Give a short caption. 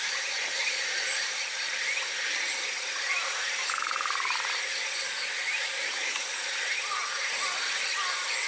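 Outdoor ambience of calling wildlife.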